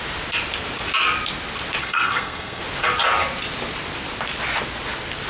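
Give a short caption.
Irregular metallic clicks and clinks of hand tools and bolts working on a metal dumbbell rack frame during assembly.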